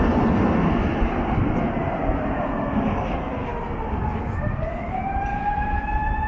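An emergency vehicle's siren wailing over a steady background rumble. Its pitch slides slowly down, then rises again about five seconds in and holds high.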